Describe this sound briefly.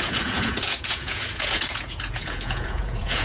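Small paper and card packaging handled and opened by hand.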